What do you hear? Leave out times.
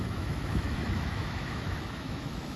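Ocean surf breaking among rocks and washing in over the beach.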